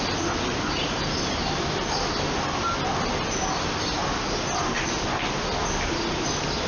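Small birds chirping on and off over a steady hiss of outdoor background noise.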